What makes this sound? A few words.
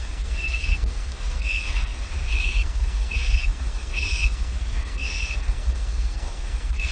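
bird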